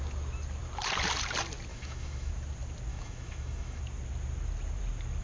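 Water splashing briefly in the rocky shallows as a hooked bass is reached for and grabbed by hand, with the loudest splash about a second in. A low steady rumble runs underneath.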